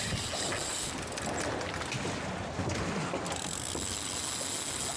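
Fishing reel clicking as a freshly hooked tarpon pulls line off against the drag.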